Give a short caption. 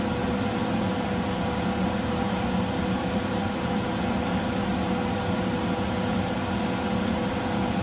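Steady mechanical hum with a constant tone, like a small fan or motor running.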